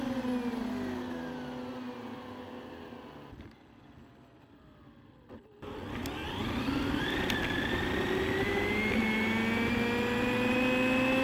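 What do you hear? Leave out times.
Brushless electric motor and drivetrain of a high-speed RC car whining as it accelerates, heard from a camera mounted on the car.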